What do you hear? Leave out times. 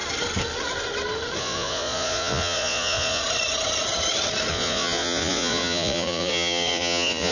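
Electric motors and geared drivetrains of radio-controlled crawler trucks whining as they crawl over rocks, the pitch wavering up and down with the throttle, over a thin steady high tone.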